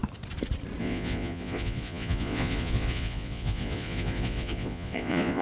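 Hands and fingers rubbing close to a microphone for ASMR: a soft, fast, crackly rubbing, with a couple of sharper clicks near the end.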